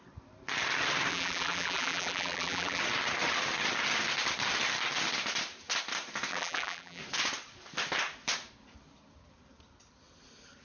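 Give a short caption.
Bubble wrap popping in rapid fire under the wheels of a roughly 300-pound electric wheelchair, a dense crackle like firecrackers or a machine gun. It comes in three long runs, each thinning to scattered single pops before it stops.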